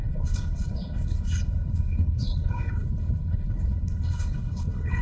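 A kitten meows twice: a short, high meow about halfway through and a longer, louder one that rises and falls near the end. Scattered light clicks and a steady low hum run underneath.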